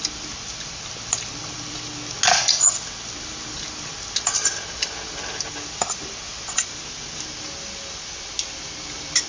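Metal spoon and fork clinking and scraping against a bowl while tossing a salad: scattered light clicks, the loudest cluster about two and a half seconds in.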